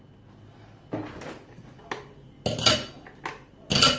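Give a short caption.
Kitchen utensils and dishes clattering: a few scattered knocks.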